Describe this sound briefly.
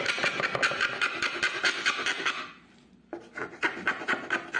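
Hand file rasping on PVC pipe in quick back-and-forth strokes, in about five bouts with short pauses between them. It is widening a cut opening in the pipe that is still too tight for the part meant to fit into it.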